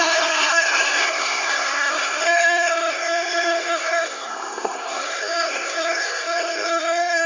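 Backpack brush cutter's small petrol engine running at high, steady revs. Its pitch sags for about a second around four and a half seconds in, then picks up again.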